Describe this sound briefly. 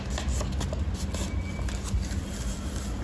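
A sheet of A4 paper being folded and pressed flat by hand.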